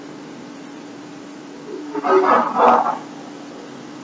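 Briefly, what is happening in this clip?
A person coughing.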